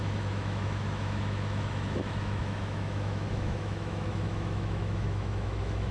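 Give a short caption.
Komatsu PC400LC-8 tracked excavator's six-cylinder diesel engine idling steadily with a low, even hum.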